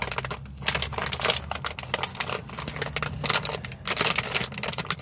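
Plastic snack bag of Calbee Shrimp Chips crinkling and crackling in the hands as it is twisted and pulled at, a struggle to tear it open.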